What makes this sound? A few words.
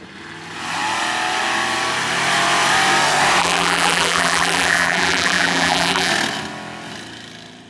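truck engine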